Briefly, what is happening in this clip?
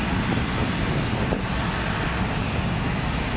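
Boeing 777-300ER's GE90 turbofan engines running at low thrust as the airliner sits or rolls slowly on the runway.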